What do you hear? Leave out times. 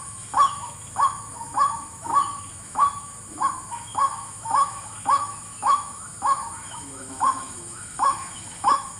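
White-breasted waterhen lure call.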